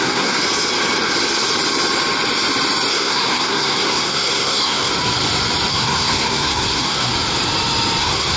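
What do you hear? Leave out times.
Medical helicopter idling on the ground after landing, its turbine and rotor winding down: a loud steady noise that slowly fades.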